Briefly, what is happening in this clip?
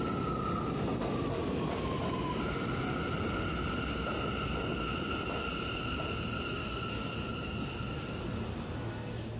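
New York subway trains running through an underground station as an R179 C train pulls in and brakes to a stop.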